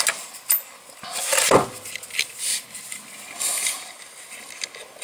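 Wires and a clear plastic robot-car chassis being handled: light clicks and scrapes, with one sharper knock a little under two seconds in.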